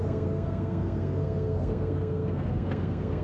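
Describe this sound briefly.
Amphibious excavator's diesel engine running steadily, a low drone with a steady higher whine over it and scattered clicks and clanks from the machine.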